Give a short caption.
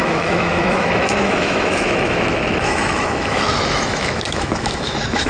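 Steady rumble and wind noise from a fat-tire e-bike rolling slowly along pavement.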